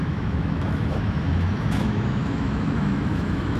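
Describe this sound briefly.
Steady low rumble of distant city road traffic.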